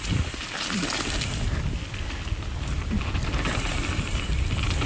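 Wind rushing over the microphone and a mountain bike rumbling over the trail as it picks up speed downhill, growing louder over the first two seconds and then holding steady.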